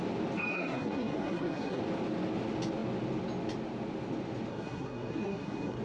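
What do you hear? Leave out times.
Tram running along its line, heard from inside at the front: a steady hum of motors and rolling wheels on rail.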